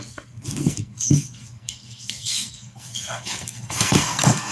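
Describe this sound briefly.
Tabletop handling sounds during acrylic painting on cardboard: scattered clicks and knocks from a plastic paint bottle and a paintbrush.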